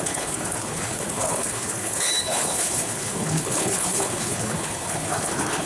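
Egg omelette sizzling and crackling in a frying pan on an induction cooktop, a steady hiss. A brief high ping rings out about two seconds in.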